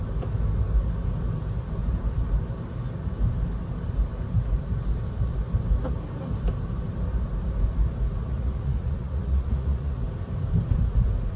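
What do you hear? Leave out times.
Steady low rumble of a car in motion heard from inside the cabin: engine and tyres on a wet road.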